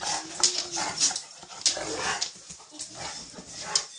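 Small dogs play-fighting on a bed: short whines and yips over scuffling on the bedding.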